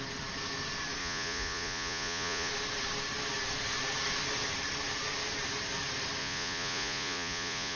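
DJI Mini 2 quadcopter hovering on 8-bladed propellers mounted on 3D-printed adapters: a steady propeller hum with a few held tones over an even hiss.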